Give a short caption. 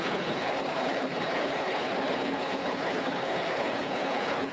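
HEMSAW DC8080 industrial bandsaw cutting through a pickup truck's cab, its blade working through the sheet-metal pillar and window frame. A steady metal-cutting screech with a high ringing tone over a dense grinding noise, even in level throughout.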